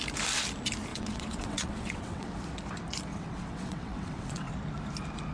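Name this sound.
paper napkin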